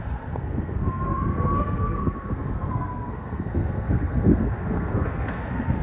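Wind buffeting the microphone, with a single siren wail that rises and falls once over about three seconds, about half a second in.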